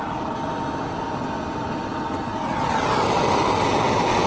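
Handheld gas blowtorch burning with a steady hiss, its flame played against the side of a kettle to speed the boil. The kettle is already boiling. The hiss grows louder about three seconds in.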